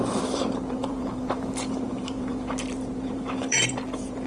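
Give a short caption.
Close-miked chewing and mouth sounds of a person eating fried noodles, with occasional short, sharp clicks over a steady low hum.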